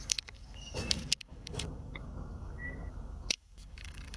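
Freight train of tank cars rolling slowly past: a steady low rumble of wheels on rail, broken by several sharp clicks and knocks.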